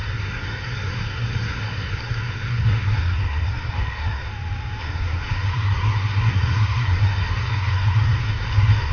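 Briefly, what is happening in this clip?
Wind rushing over a camera microphone in paraglider flight.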